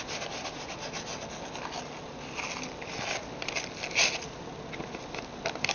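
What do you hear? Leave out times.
Dry onion soup mix being shaken from its paper packet onto a roast in a pan.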